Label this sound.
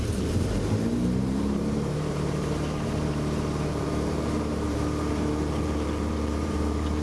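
aircraft engine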